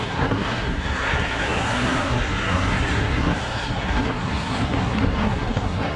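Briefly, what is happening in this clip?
Several racing scooter and moped engines revving hard, their pitch climbing and falling as they accelerate and back off.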